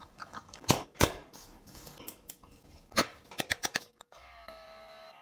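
A run of sharp clicks and snaps, then a Kemei cordless hair clipper switching on about three and a half seconds in and running with a steady buzz.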